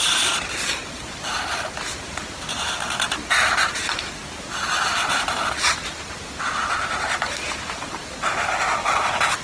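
Sharpie marker drawing lines on paper: a run of faint, scratchy strokes, each under a second long, with short pauses between.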